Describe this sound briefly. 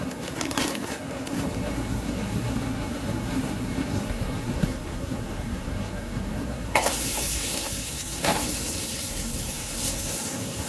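Kitchen sounds of a bag of frozen vegetables being handled, with a few sharp knocks against the pot.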